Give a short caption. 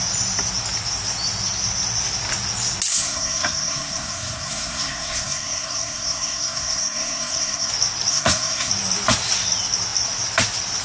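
Steady high-pitched drone of forest insects.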